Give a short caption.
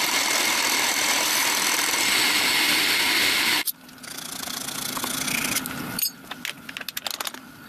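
Milling machine running.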